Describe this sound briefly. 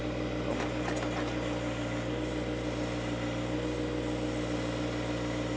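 John Deere 1025R compact tractor's three-cylinder diesel engine running steadily after backhoe digging.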